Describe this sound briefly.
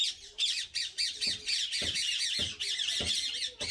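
Indian ringneck parakeets squawking.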